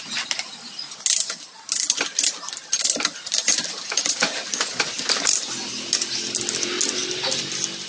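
Metal tools and engine parts clinking and knocking on the cylinder head as a ratchet wrench takes off the valve tappet cover: scattered sharp clicks. A faint steady hum comes in about five and a half seconds in.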